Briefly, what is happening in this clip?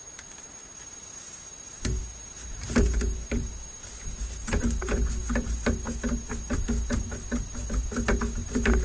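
Old wooden-handled limb clippers being handled and worked.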